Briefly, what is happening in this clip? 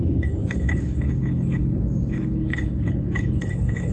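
Light metallic clinking, about a dozen quick clinks each with a short ring, from small metal trellis parts being handled and knocked together during assembly.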